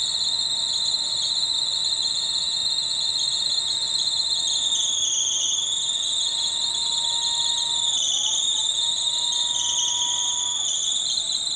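A car squeaking: a continuous high-pitched squeal that wavers slightly in pitch, described as squeaking like a motherfucker.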